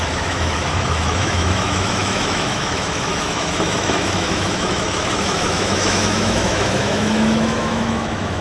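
Motor vehicle engine idling: a steady low hum over even street noise.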